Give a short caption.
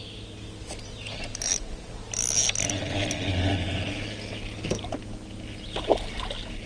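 A steady low hum throughout.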